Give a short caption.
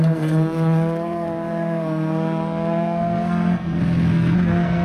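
Volvo 142 rally car's four-cylinder engine held at high revs on a gravel stage, with loose gravel hissing under the tyres.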